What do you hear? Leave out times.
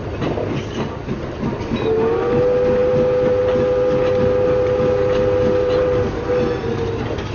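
Train running on the rails, rumbling and clattering.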